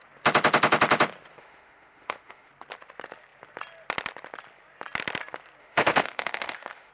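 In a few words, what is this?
machine gun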